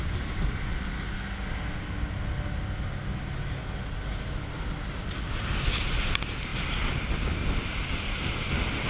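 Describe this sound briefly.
Steady rush of water and spray along the hull of a fast aluminium passenger boat, with wind buffeting the microphone.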